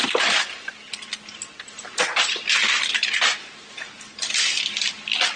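Small plastic bags of products crinkling and rustling as they are rummaged through in clear plastic storage bins, in three bursts, with small clicks and clinks of items and plastic knocking together.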